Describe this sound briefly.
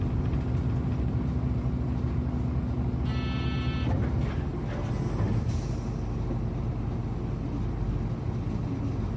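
Running sound of a 1998 Hino Blue Ribbon KC-HU3KMCA city bus.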